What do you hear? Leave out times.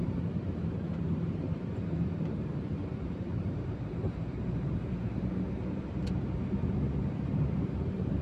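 Mitsubishi Strada diesel pickup cruising at road speed, heard from inside the cab: a steady low engine and road hum.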